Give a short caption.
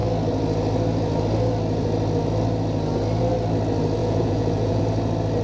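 Small excavator's diesel engine running steadily at a constant speed, heard from the operator's seat.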